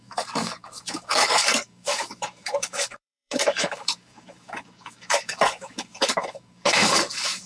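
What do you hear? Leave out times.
Trading cards and pack wrappers being handled: a string of short, irregular rustles and crinkles.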